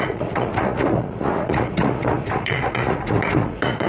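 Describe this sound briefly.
Wooden tamper packing shredded, salted cabbage down into a glass half-gallon mason jar.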